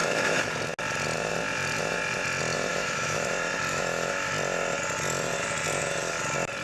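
Motorboat engine running steadily, a dense mechanical clatter with no let-up.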